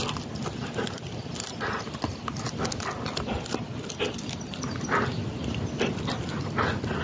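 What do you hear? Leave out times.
Golden retriever chewing on a wooden stick close up: dense crackling and snapping of wood between her teeth.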